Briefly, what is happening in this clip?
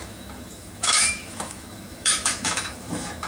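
Metal spatula clinking and tapping against a steel wok in a few short, separate strokes.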